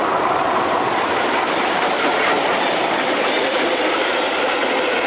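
Passenger train rolling past, its coaches' wheels clattering steadily over the rail joints.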